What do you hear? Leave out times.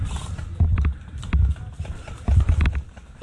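Footsteps and thumps of a person moving over outdoor ground, mixed with sharp clicks.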